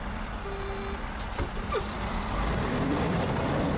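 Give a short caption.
A heavy flatbed work truck's engine running as the truck manoeuvres slowly.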